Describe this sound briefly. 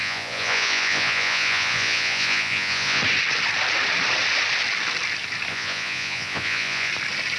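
Water splashing and sloshing in a shallow fountain pool as people thrash about in it, a dense rush of splashing that swells and eases in long stretches.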